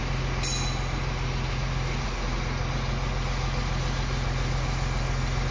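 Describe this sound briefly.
Beiben 2638 truck's diesel engine running steadily to drive the crane's hydraulics, a continuous low hum.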